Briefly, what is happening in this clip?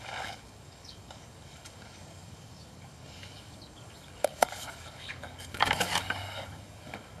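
Scattered short scrapes, rustles and taps of hand work with a notebook, pencil and tools, over a faint steady background.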